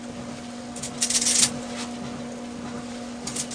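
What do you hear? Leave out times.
Scratchy strokes of a stiff oil-paint brush's bristles.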